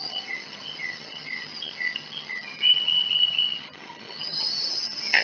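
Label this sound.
songbird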